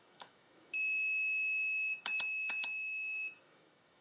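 Turnigy 9X radio transmitter's buzzer sounding a steady high-pitched beep for about a second, then after a brief break again for over a second, with a few sharp clicks over it, as the radio loads a newly created model. A faint click comes before the beeping.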